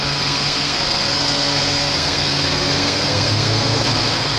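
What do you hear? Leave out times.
Honda XL125V Varadero's small 125 cc V-twin engine running at a low idle, muffled, over a steady hiss.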